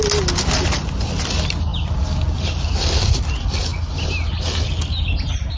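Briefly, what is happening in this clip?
Small birds chirping in woodland over faint rustling and snapping of twigs and dry leaves in the undergrowth.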